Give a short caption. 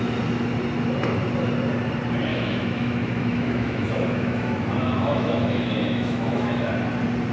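Steady hum and roar of a glassblowing studio's gas-fired furnaces and ventilation fans.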